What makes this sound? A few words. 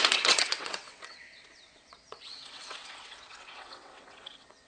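plastic bag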